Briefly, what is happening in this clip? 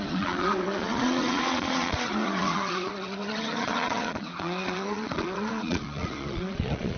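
A car drifting through a bend: its engine revs rise and fall while the tyres squeal as it slides sideways.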